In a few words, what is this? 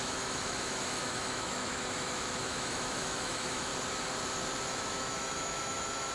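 RC plane motor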